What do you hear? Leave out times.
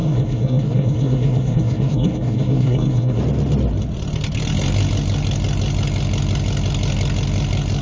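Muscle car engine idling steadily in a large room, with a low-pitched tone.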